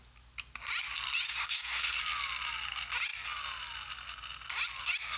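A WWII squeeze-lever dynamo flashlight being pumped by hand, about four squeezes. Each squeeze spins up the geared generator with a whirr, followed by a falling whine as it coasts down, powering the bulb.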